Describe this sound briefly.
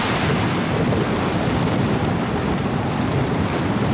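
Wind on the microphone and the rush of sea water along a moving ship: a steady, noisy rumble that swells and eases a little.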